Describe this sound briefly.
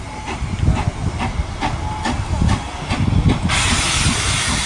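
GWR King class 4-6-0 steam locomotive 6023 'King Edward II' passing close by, steam hissing loudly over an evenly spaced clicking.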